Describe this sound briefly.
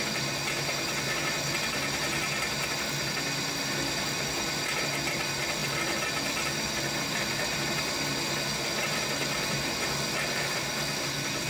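Milling spindle of a 1998 Shoptask XMTC lathe-mill combo running steadily, with a boring head spinning and its cutter boring out the hole in a metal ring; a steady motor hum carries several steady tones, with a few faint ticks.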